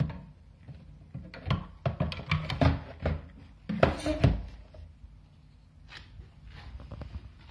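Plastic clicks and knocks of a cordless stick vacuum being handled at its wall-mounted charging dock, a quick run of rattling taps with the loudest about three and a half seconds in.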